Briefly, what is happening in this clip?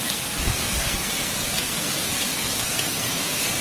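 Waterfall rushing: a steady, even roar of falling water.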